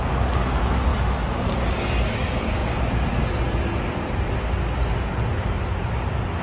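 Steady outdoor background rumble and hiss, heaviest in the low end, with no distinct events.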